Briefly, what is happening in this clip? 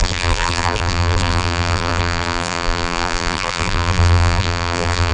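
Water trickling and running steadily, with intermittent short scrapes and splashes from fish being cleaned by hand.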